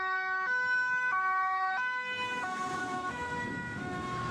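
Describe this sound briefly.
Dutch police vehicles on an emergency run: first a vehicle passing with its engine rising in pitch.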